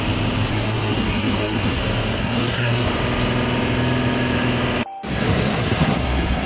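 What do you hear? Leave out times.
Truck engine and road noise heard from inside the cab while driving: a steady drone.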